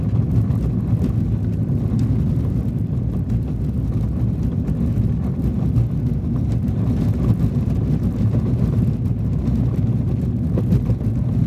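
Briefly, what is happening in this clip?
Car driving along a sandy dirt track, heard from inside the cabin: a steady low rumble of engine and tyres on the unpaved surface.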